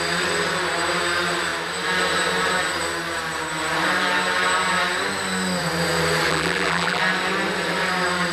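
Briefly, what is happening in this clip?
RotorBits quadcopter's electric motors and propellers whirring in flight, the pitch wavering up and down and the loudness swelling and dipping as the throttle is worked to hold and move it.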